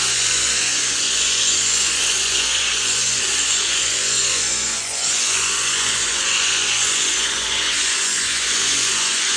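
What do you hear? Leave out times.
Electric sheep-shearing handpiece running steadily as it clips fly-struck wool from a sheep's back.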